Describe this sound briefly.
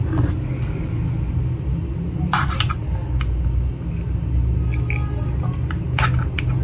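Handling of a vape box mod and a rebuildable dripping atomizer (RDA) as the atomizer is fitted onto the mod's 510 connector: scattered small clicks and taps of hard parts.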